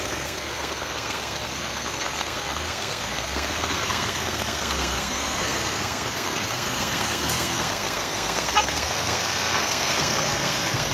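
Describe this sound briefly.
Heavy rain pouring steadily over a waterlogged road, with vehicle traffic.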